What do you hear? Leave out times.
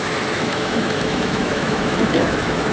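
KATO N-gauge model train running on the layout track: a steady rushing rattle of small metal wheels on rail and the motor's hum.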